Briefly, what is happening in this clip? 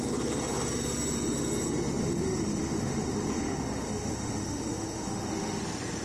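Hokuriku Railroad 7700-series electric train (ex-Keio 3000 series) pulling slowly into a terminus platform and coming to a stand.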